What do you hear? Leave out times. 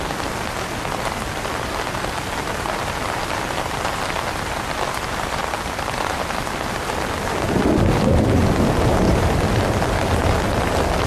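Steady rain falling on an umbrella canopy.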